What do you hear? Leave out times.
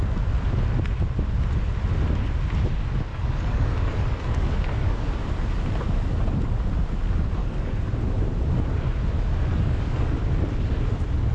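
Heavy wind noise buffeting the microphone: a loud, steady low rumble.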